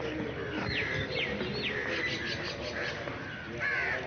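Birds calling outdoors: a run of short calls that each slide down in pitch, several in quick succession in the first two seconds, over steady background noise.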